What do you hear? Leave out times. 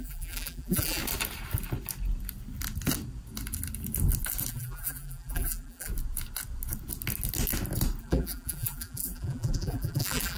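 Clear plastic shrink-wrap being torn and peeled off a boxed pen set, crackling and crinkling.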